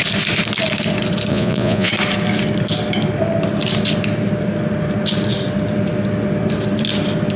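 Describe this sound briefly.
Baking paper crinkling and rustling in short, scattered bursts, with soft squishy handling of puff pastry as it is folded over and pressed down by hand, over a faint steady hum.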